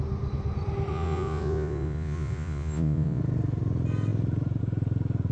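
Motorcycle engine running under way, heard from the rider's seat, its low pulsing beat getting louder and fuller about two and a half seconds in.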